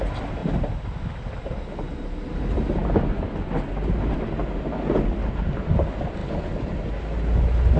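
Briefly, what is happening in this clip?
Jeep driving slowly over a rocky trail.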